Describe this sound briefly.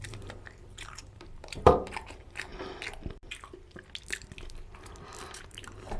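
Close-up eating sounds: a person chewing and biting on chicken and curried rice, with repeated crunches and wet mouth clicks.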